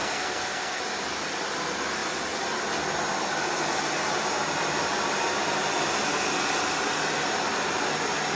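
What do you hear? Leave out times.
Miele Boost CX1 bagless canister vacuum cleaner running steadily with a high whine, its floor nozzle sucking sawdust off a tile floor.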